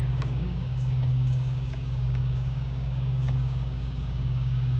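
A steady low hum, with a few faint clicks and light taps over it.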